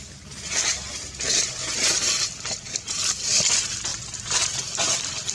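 Dry rustling and crackling of leaves and twigs around a young macaque sitting in a tree. It comes as about a dozen short, irregular crinkly bursts over a low steady hum.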